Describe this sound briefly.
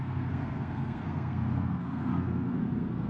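Battery-powered kids' ride-on car driving, its electric drive motors and gearboxes humming steadily while its plastic wheels roll over dry leaves and grass.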